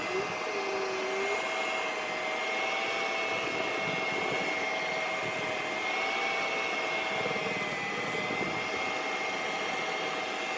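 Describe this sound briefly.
Electric hand mixer running steadily with a motor whine, its beaters churning cake batter of flour, coconut, raisins, eggs and milk in a stainless steel bowl.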